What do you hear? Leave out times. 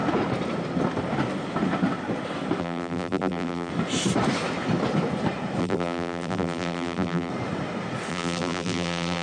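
Heritage railway carriage running over jointed track, wheels clattering steadily.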